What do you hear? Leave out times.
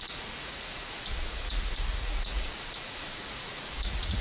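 Scattered clicks of a computer mouse, single or in quick runs, as vertices are picked and dragged.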